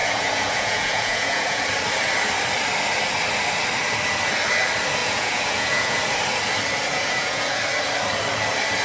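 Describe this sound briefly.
Hair dryer blowing steadily: a constant rushing hiss with a thin high whine.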